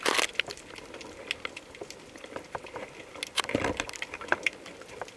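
Underwater crackle: a dense scatter of sharp clicks and pops, typical of snapping shrimp on a rocky seabed, with two short rushing bursts of bubble noise about half a second in and about three and a half seconds in.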